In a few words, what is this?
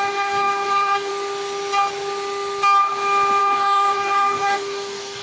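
CNC machine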